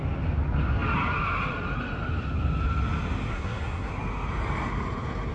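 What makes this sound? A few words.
tire squeal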